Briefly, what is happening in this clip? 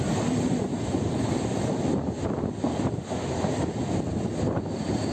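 A moving train: a loud, steady rumbling noise that goes on without a break.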